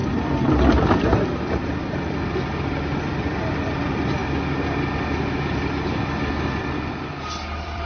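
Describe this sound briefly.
CNG-powered Mack LEU garbage truck with a McNeilus Pacific front-loader body running at idle.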